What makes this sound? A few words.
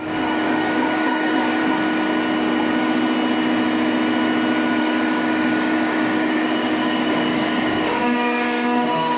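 CNC router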